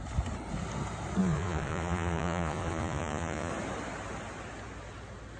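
Ocean surf breaking and washing up the beach, swelling about a second in and slowly fading. A short bump comes just before it.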